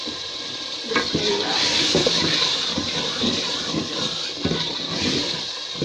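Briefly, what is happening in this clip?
Peas and potatoes in tomato-onion masala sizzling steadily in a metal pot, stirred with a wooden spoon that knocks against the pot a few times.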